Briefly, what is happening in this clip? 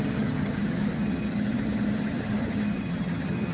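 TBS Discovery quadcopter's brushless motors and propellers buzzing loudly in flight, the hum drifting up and down in pitch as the throttle changes, over a steady high whine.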